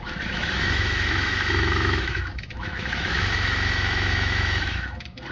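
Gammill Statler longarm quilting machine stitching a leaf pattern, its motor and needle running steadily and easing off briefly about every two and a half seconds.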